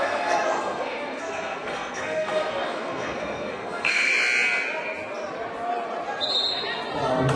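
Gym buzzer sounds once, for under a second, about three and a half seconds in, over voices and chatter echoing in a large hall. A short, higher tone follows near the end.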